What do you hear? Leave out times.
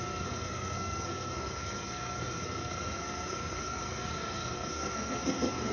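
Electric potter's wheel running with a steady motor whine while a metal trimming tool shaves clay from the foot of a bowl.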